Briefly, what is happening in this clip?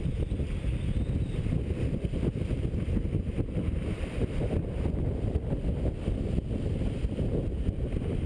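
Wind buffeting the microphone aboard a sailboat under way in a strong breeze: a dense, steady low rumble with rapid flutter.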